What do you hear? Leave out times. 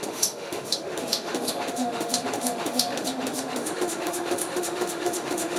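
Janome DKS100 sewing machine running slowly, its needle punching through a paper practice sheet in a quick, even rhythm over the steady whine of the motor, with squeaking from the paper.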